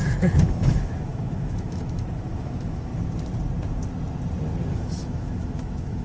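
Steady low rumble of a car's engine and tyres, heard from inside the cabin while driving slowly down a street.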